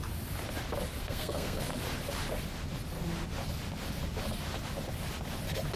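Whiteboard eraser rubbing across a whiteboard, soft wiping with scattered light taps, over a steady low hum.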